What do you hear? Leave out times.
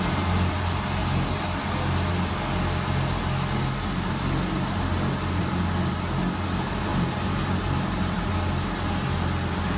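Amphibious Duck tour boat under way on a river, heard from aboard: its engine runs with a steady low drone over the rush of water from its wake.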